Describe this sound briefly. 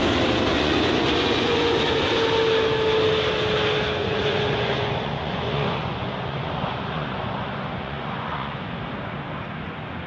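Jet engines of a Boeing 787-9 on takeoff, a steady rush with a faint steady whine.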